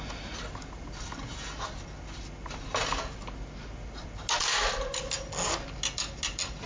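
Metal parts of a mechanical toaster's timing and ejection mechanism being handled: faint rubbing, then one sharp clack a little past halfway, followed by a run of light clicks.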